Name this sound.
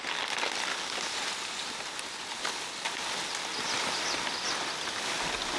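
dry leaves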